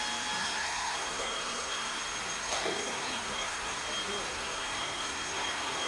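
Steady rushing air noise from a small electric blower motor with a thin high whine, running without a break; low voices murmur underneath.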